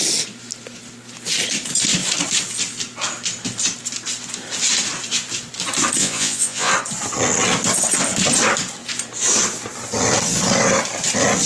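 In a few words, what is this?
dog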